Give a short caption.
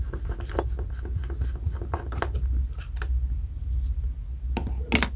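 Small metal tools clicking, ticking and scraping on a smartphone's screws, brackets and frame during a teardown. A precision screwdriver works a screw.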